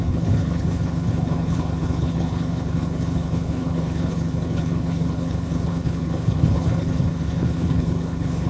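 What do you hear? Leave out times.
A steady low mechanical hum, like an engine running, holding two steady low tones throughout.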